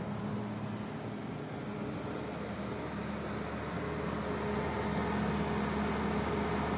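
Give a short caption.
FG Wilson 200 kVA diesel generator set running steadily at its governed 1500 rpm (50 Hz output), a constant low engine drone.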